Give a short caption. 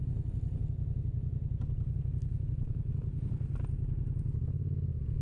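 Yamaha MT-07 parallel-twin engine running steadily at a standstill.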